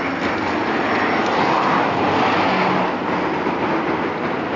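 Highway traffic passing steadily, growing louder as a vehicle goes by around the middle and then easing off.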